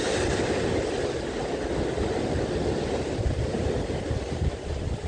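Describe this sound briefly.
Strong wind buffeting the microphone over the wash of choppy sea waves.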